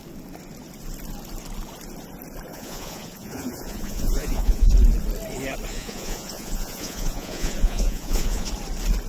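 Small waves lapping on a pebble lakeshore, with wind gusts buffeting the microphone, strongest about halfway through and again near the end. Faint distant voices are also heard.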